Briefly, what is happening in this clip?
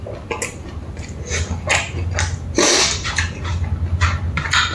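Close-up eating sounds: irregular wet mouth clicks and smacks of someone chewing rice mixed with chamthong stew and singju salad, eaten by hand from a steel plate.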